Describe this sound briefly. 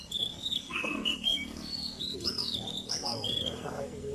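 Several birds chirping and calling.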